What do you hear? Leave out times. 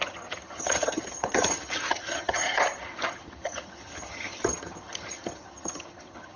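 A cat scrabbling and pawing at a toy inside a cardboard box: irregular scratches, rustles and knocks of claws and paws on cardboard, in clusters with short quiet gaps.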